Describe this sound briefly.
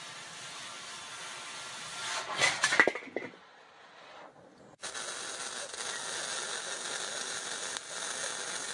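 Angle grinder with a cutting blade running through the steel wall of a water well tank.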